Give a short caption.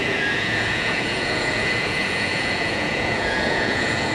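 Face-milling cutter of a heavy-duty plano milling machine cutting metal: a steady grinding noise with a constant high-pitched whine running through it.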